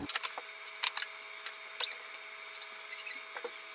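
A kitchen knife cutting a lime on a cutting board, then hands handling the lime halves: a few faint, scattered taps and clicks.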